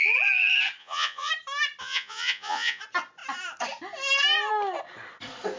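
A baby laughing: one long high-pitched shriek of laughter, then a quick run of giggles, about four a second, ending in a longer drawn-out laugh.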